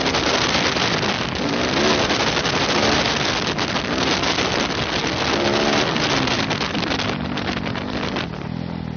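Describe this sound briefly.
2015 Yamaha YZ250F's four-stroke single-cylinder engine revving up and falling back again and again while riding a motocross track.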